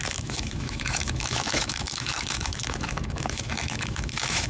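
Foil wrapper of a Pokémon Jungle booster pack crinkling and tearing as it is pulled open by hand, a dense run of crackles that stops just before the end.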